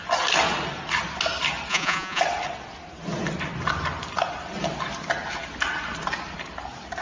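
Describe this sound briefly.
Giant panda biting and chewing on a stick-shaped treat: irregular wet crunching and clicking of its jaws.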